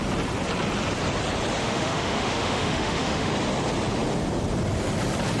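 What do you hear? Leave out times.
Heavy surf and wind of a stormy sea, waves breaking and churning.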